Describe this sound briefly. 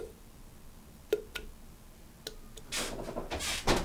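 A bowl tapping and knocking lightly against a plastic squeeze bottle.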